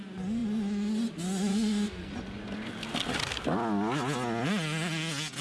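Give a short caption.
A 2022 Yamaha YZ85's single-cylinder 85cc two-stroke engine being ridden hard at high revs. The throttle is chopped and reopened several times, so the revs fall and climb again.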